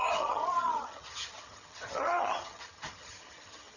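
Two wordless vocal cries: the first lasts about a second at the start, the second is shorter and comes about two seconds in.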